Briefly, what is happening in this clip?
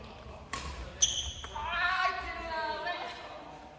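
Badminton play in a large gym: rackets striking shuttlecocks with sharp cracks and players' footsteps thudding on the wooden floor, with players calling out a few times.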